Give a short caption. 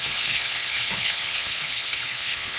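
Hash browns frying in a skillet.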